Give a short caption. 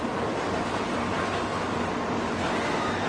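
Electric platform departure signal ringing loudly and steadily.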